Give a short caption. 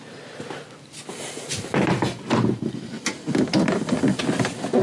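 Plastic rear cargo-sill trim of a Toyota Prado 150 being pried up by hand.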